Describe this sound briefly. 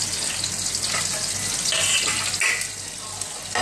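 Cumin and chopped green chilli sizzling in hot oil in a pan as a tadka, with a steady hiss.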